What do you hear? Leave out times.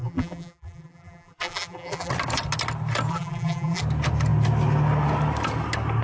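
Socket ratchet clicking in rapid runs as the bolts of a car's clutch pedal bracket are turned.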